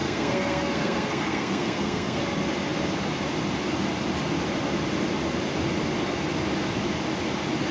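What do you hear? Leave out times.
Steady running rumble heard from inside a moving passenger vehicle, even and unbroken throughout, with a few faint brief tones over it.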